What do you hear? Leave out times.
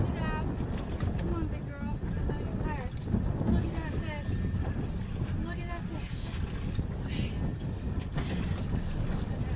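Wind buffeting the microphone in irregular gusts, over water lapping against the hull of a small drifting fishing boat.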